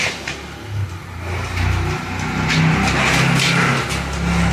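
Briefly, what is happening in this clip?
A dog with mange licking and nibbling at its itchy skin.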